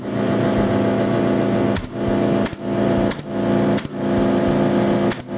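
Pneumatic nail gun firing nails into crown molding: about six sharp shots, spaced unevenly, over a steady hum.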